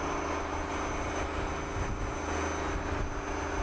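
A fishing boat's engine running steadily with the boat under way, a constant low hum under the rush of water and wind.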